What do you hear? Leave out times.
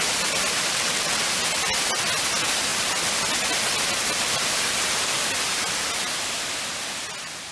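Rushing white water of the Una river's rapids and small waterfalls, a steady dense roar.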